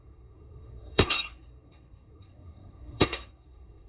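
Two shots from an AEA precharged air rifle firing lead slugs, about two seconds apart. The first is followed by a brief metallic ring.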